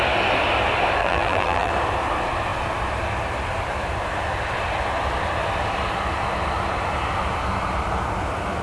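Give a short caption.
Jet engines of a Boeing 737-800 airliner running: a steady rushing jet noise with whining tones that drift slowly up and down in pitch.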